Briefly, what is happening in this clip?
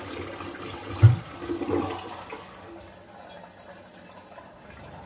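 Toilet flushing.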